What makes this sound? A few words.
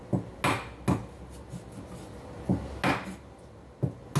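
kitchen tap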